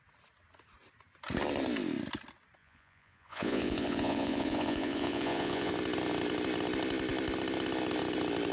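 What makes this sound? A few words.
chainsaw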